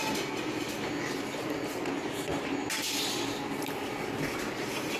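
A few sharp clicks and clatters of hand tools and a plastic refrigerator bracket being handled on a workbench, with a brief scrape about two and a half seconds in.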